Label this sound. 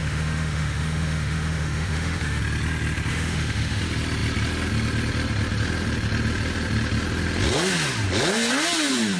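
motorcycle exhaust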